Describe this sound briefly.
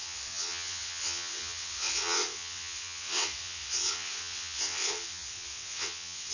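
Pork trotter pieces sizzling in a stainless steel pan while a metal spatula stirs them.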